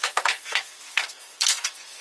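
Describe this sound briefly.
A short burst of power-tool noise.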